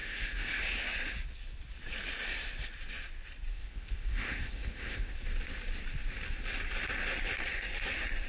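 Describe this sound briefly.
Edges sliding and scraping over snow as the camera-wearer rides downhill, a hiss that swells and fades with each turn, with wind rumbling on the microphone.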